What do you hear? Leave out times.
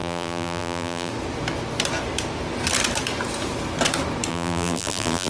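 Irregular light clicks and knocks, like small hard objects being handled, over a faint steady hum. The clicks come in short clusters.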